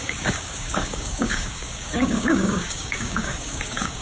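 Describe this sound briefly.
Welsh Terrier puppy growling in short throaty bursts while squaring off with a hen.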